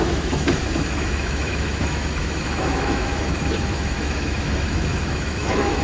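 Fidget spinner flicked with a sharp click just after the start, a smaller click following, then spinning with a faint steady whir.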